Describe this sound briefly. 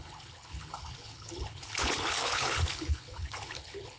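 Shallow stream trickling over stones, with splashing as a bundle of brushy branches is dragged and lifted through the water.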